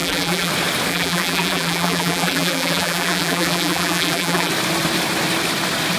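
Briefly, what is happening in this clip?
Small forest stream pouring over a low rock ledge in a little cascade: a steady rush and splash of falling water.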